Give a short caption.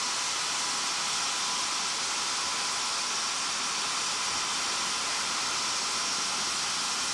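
BK 117 rescue helicopter's twin turbines and main rotor running steadily at ground idle, a loud even turbine whine and rushing noise.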